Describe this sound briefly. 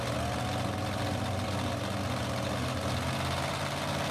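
Unlimited mud bog truck's engine running loud and steady.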